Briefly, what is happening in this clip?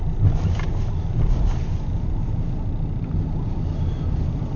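Car cabin noise while driving.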